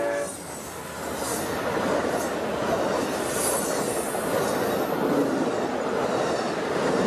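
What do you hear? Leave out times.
Amtrak diesel locomotive horn.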